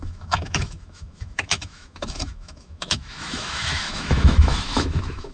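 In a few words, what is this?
air vent controls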